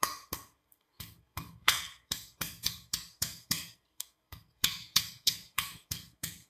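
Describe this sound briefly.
Stone pestle pounding turmeric and spice-paste ingredients in a granite mortar.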